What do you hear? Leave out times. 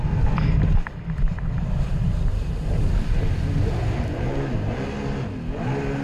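Jet ski engine running under throttle, its pitch rising and falling, with water slapping the hull.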